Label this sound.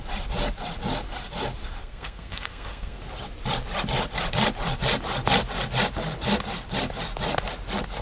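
hand saw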